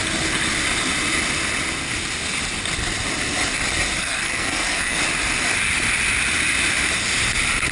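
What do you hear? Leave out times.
Wind noise on a handheld camera's microphone, with skis or a snowboard scraping over groomed snow during a descent.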